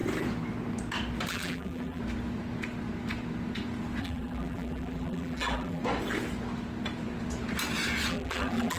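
Metal spoon and chopsticks clinking now and then against ceramic side-dish bowls and a metal tray during a meal, the loudest clink near the end. A steady low hum runs underneath.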